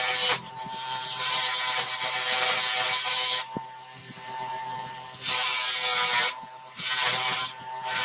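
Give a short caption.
DeWalt bench grinder running steadily.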